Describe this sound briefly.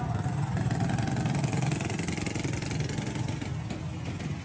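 A motor vehicle engine running close by in street traffic.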